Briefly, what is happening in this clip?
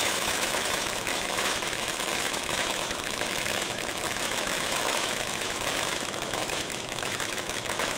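Ground fireworks going off without a break.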